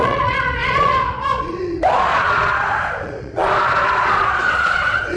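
Loud human screaming: three long, wavering cries, one after another.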